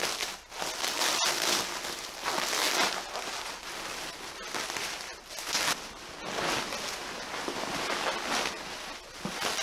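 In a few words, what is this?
bubble wrap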